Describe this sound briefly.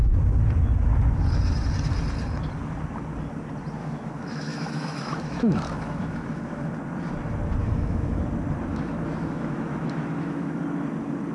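Fishing reel clicking and whirring as line is worked in against a hooked fish.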